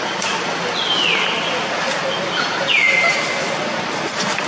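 Two high whistled animal calls, each sliding down in pitch and then levelling off, over a steady outdoor background hiss, with a few sharp clicks near the end.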